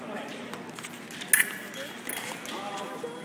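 Foil bout exchange: a sharp clack about one and a half seconds in, then the electric scoring box's steady beep starts about a second later, registering the touch, an attack that landed off target.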